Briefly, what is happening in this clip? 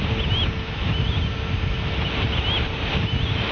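Bald eagle hatchlings peeping softly while being fed, a string of short, high, curling chirps. Steady wind rumbles on the microphone underneath.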